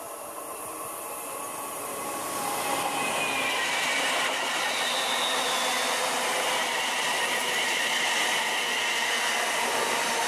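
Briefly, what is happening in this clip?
Flat wagons of a long freight train running past at speed.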